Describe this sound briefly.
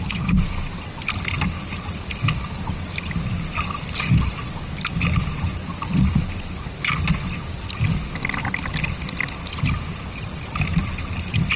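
Sea kayak being paddled on calm water.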